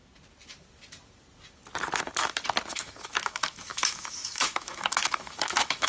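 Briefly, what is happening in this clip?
Plastic blister packaging of an eraser set crinkling and tearing as it is opened by hand.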